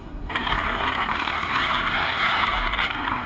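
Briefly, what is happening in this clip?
A motorcycle's engine and exhaust running loud in a street clip, played back through a phone's small speaker, so it comes across as a harsh, thin noise with little bass.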